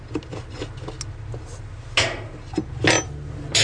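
Plastic agitator coupling being pushed onto the washing-machine transmission shaft by hand: a few light clicks, then three short scraping rubs of plastic on the shaft and tub.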